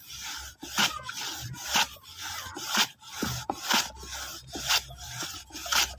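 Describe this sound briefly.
Kepok bananas being sliced on a pasah, a hand-pushed wooden slicer with a steel blade.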